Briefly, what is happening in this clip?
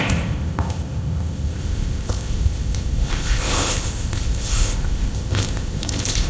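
Footsteps and handling noise in a subway tunnel: scattered scuffs and rustles over a low steady rumble.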